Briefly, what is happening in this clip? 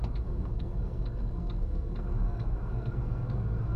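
Lorry's diesel engine running steadily as it moves slowly through the yard, heard from inside the cab.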